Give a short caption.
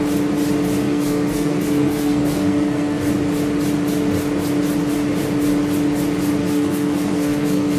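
Steady mechanical hum of a running motor or fan, holding two low pitches without change, over a faint hiss.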